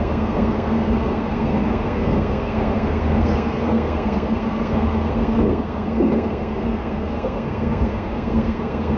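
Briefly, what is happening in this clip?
Twilight Express sleeper train running at speed, heard from inside a passenger coach: a steady rumble of wheels on the rails with a constant low hum underneath.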